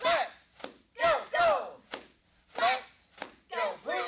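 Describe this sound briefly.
Cheerleaders shouting a cheer in unison.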